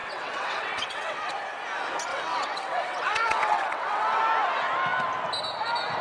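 Basketball game on a hardwood court over crowd chatter: the ball bouncing and sneakers squeaking on the floor. Near the end comes a short, steady referee's whistle blast, calling a foul.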